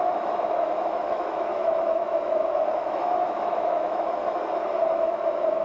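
A steady, airy drone in a soundtrack, wavering slightly in pitch, with no beat.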